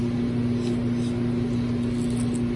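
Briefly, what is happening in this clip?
A steady low mechanical hum at an even level, with faint scattered crisp clicks of baby Aldabra tortoises biting and crunching lettuce leaves.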